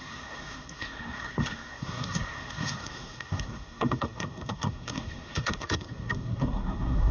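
Car keys jangling and clicking as the key goes into the ignition switch of a Mercedes-Benz E250, then near the end its 2.1-litre four-cylinder diesel engine starts straight up and runs with a low rumble.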